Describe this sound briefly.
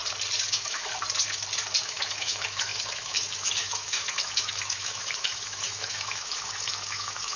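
An egg frying sunny side up in hot cooking oil in a frying pan: a steady, dense sizzle full of small pops and spits.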